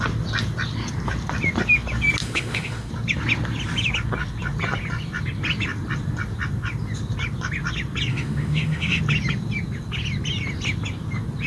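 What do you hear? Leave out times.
A flock of Indian Runner ducklings peeping constantly, many short high calls overlapping.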